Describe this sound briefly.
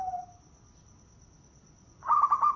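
Zebra dove (perkutut) singing.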